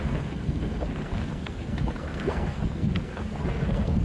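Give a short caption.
Wind buffeting the microphone as a low, uneven rumble, with small irregular splashes and drips of water from a kayak paddle.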